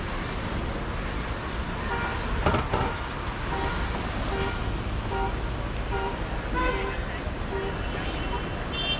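City traffic with a vehicle horn tooting in a run of short, evenly spaced beeps, about two a second, starting about two seconds in and going on to near the end, over a steady low rumble of traffic.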